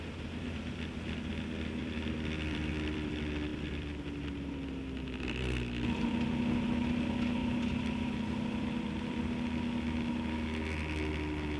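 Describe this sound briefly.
Motorcycle engine running at road speed, with wind rushing over the microphone.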